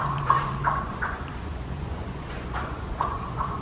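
Horse hooves clip-clopping at a walk: a run of a few steps, a pause, then a few more steps near the end.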